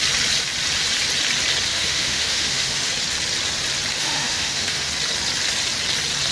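Marinated chicken breasts sizzling steadily in hot oil in a frying pan as they brown, with a faint low hum underneath.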